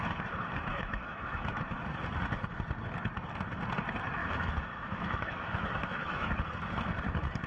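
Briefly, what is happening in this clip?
Lionel O-27 electric toy train running steadily along its three-rail track, heard close up from a car riding on the train: a continuous motor hum over a low rumble of wheels on the rails, with scattered faint clicks.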